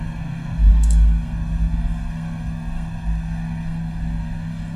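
Steady low background hum, with a short low thump and a faint click about a second in.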